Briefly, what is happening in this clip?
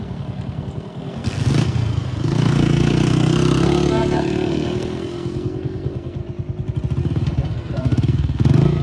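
Motorcycle engine running under way on a loose sand track.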